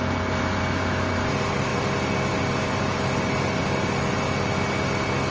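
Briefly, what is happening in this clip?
Steady drone of flight-line machinery running, with several steady whining tones over a broad hum.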